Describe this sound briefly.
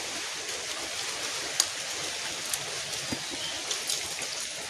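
Steady rushing hiss of running water, with scattered light clicks and smacks from people eating with their hands.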